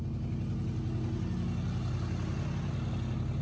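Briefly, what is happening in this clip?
A vehicle engine running steadily at low revs while the vehicle creeps along.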